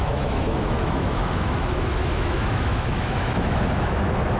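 Car driving on a wet road: steady tyre and wind noise rushing over the camera's microphone.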